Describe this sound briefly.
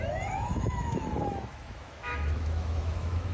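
Steady low rumble of idling vehicle engines in stopped traffic.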